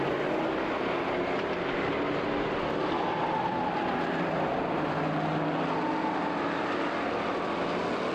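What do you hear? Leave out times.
Several Strictly Stock race cars' engines running together on a short oval, their pitch rising and falling as the cars pass and work through the turns.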